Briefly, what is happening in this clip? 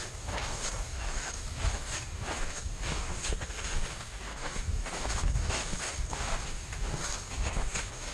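Footsteps of a person walking at a steady pace through a thick layer of fallen leaves on a forest floor, each step a crunch and rustle.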